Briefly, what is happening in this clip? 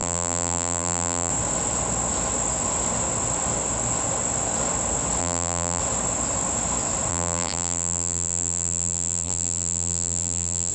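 Steady, high-pitched trilling of an outdoor insect chorus, unbroken throughout.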